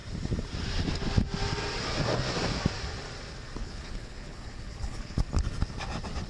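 Daihatsu Feroza 4x4 driving under load as it climbs out of a deep muddy rut, its engine running hard and tyres working through mud. There are several sharp knocks from the vehicle along the way.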